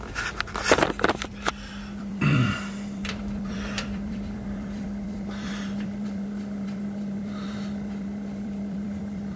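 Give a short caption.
Metal tools clinking, tapping and scraping against a differential cover as its fill plug is refitted after an oil fill.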